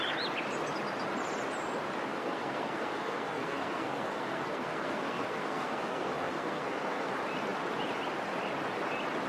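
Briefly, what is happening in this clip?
Steady rush of flowing water, like a stream or waterfall, with small birds chirping now and then.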